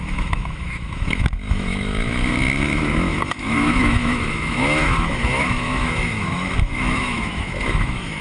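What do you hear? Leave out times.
Dirt bike engine heard from the bike itself while riding a motocross track, its pitch rising and falling over and over as the throttle is opened and closed.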